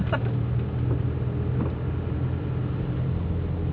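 Car engine running steadily with tyre noise on a wet road, heard from inside the cabin: an even low hum under a constant hiss.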